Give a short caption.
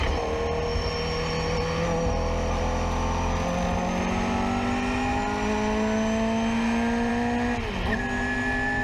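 Nissan Sentra race car's engine heard from inside the cabin under hard driving. Its pitch climbs steadily as it revs and drops sharply at each of about five gear changes.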